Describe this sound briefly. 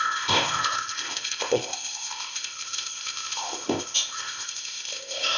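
Appam batter sizzling in a hot steel appam pan (appachatti), a steady hiss with a few faint ticks.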